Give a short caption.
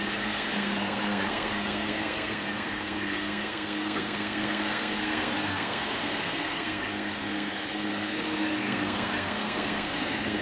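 Shark upright vacuum cleaner running on carpet: a steady motor hum under the rushing air of its suction as it is pushed over the pile.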